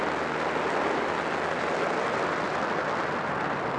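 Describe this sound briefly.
A Honda Rebel 250's small air-cooled parallel-twin engine runs at road speed under a steady rush of wind noise.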